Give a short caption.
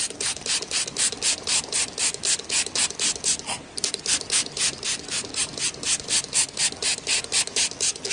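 Hand-held trigger spray bottle squeezed over and over, each squeeze a short hiss of water mist onto potting soil in a seed tray.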